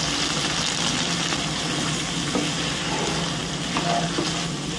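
A thick prawn, fig and potato curry sizzling in a nonstick wok, freshly finished with ghee, while a wooden spatula stirs and scrapes through it.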